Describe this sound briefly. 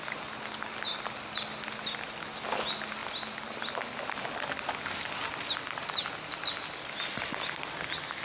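Rain pattering on the water and the boat, with small birds chirping in quick clusters of short high notes.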